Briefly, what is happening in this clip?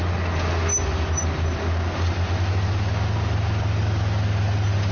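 Heavy diesel engine of earthmoving machinery running steadily under load, a deep constant drone.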